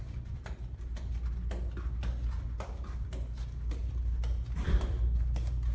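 Footsteps walking at a steady pace along a carpeted corridor, about two steps a second, over a low steady rumble, with one louder rustle about four and a half seconds in.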